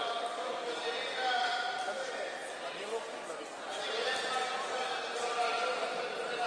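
Raised voices from spectators and coaches calling out during a judo bout, no clear words, going on throughout.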